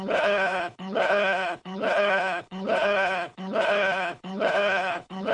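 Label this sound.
sheep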